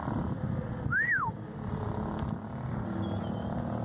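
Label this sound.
whistle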